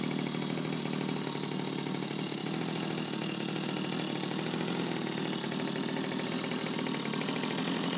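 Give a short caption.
Evolution 15cc single-cylinder two-stroke gasoline engine on a radio-control model plane, running steadily without a break on its first-ever run.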